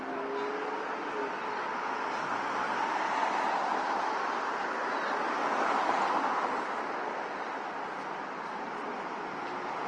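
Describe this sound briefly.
Street traffic: vehicles driving past close by, the noise swelling and fading as each one passes.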